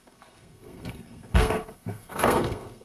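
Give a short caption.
Kitchen items being handled and set down.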